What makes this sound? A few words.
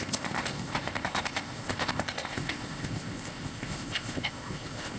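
digging tool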